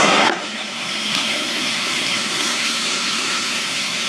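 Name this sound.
ambient noise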